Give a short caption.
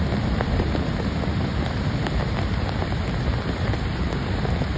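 Steady rain falling on a wet paved path, an even hiss.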